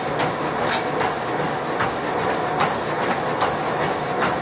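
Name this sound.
treadmill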